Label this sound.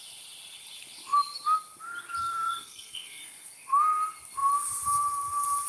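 whistling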